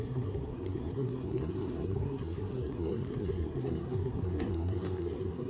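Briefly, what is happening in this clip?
Steady low rumble of wind on the microphone and road noise from a moving bicycle.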